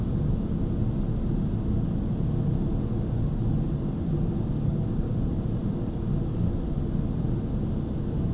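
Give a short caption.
Steady low rumble of room background noise, unchanging throughout, with no distinct events.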